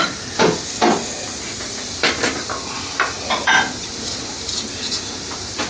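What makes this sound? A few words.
frying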